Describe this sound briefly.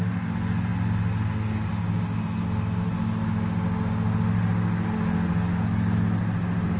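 Steady high-pitched drone of insects such as crickets, over a continuous low rumble.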